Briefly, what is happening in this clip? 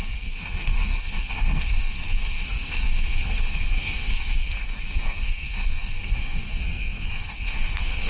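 Ibis Ripley mountain bike running fast down a dirt trail: low wind rumble on the microphone and tyre noise, a steady high buzz, and scattered rattles and knocks as the bike goes over bumps.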